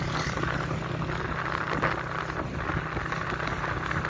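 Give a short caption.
A vehicle's engine humming steadily as it drives, with road and wind noise.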